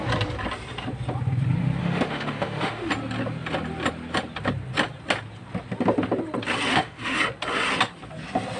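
Plywood parts of a homemade table-saw frame knocking and rubbing as they are handled and fitted together by hand, with irregular sharp taps, several louder ones in the second half.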